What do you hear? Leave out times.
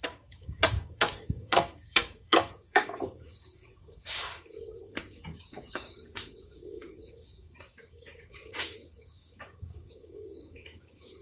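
A machete chops at a bamboo pole.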